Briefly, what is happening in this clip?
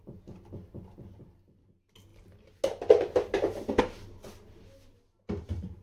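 Kitchen containers being handled on a countertop.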